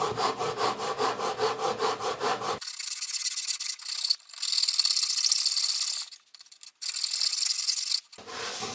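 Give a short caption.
A Japanese dozuki back saw cutting a groove wall in wood with quick, even strokes.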